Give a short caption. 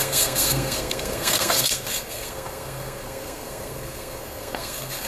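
A square sheet of origami paper handled and folded by hand: irregular crinkling and rustling with sharp clicks as creases are pressed.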